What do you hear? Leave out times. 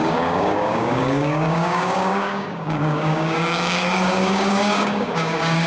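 Loud Lamborghini Gallardo V10 engine running.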